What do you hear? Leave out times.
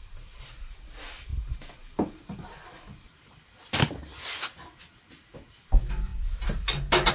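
Dough being handled on a wooden board.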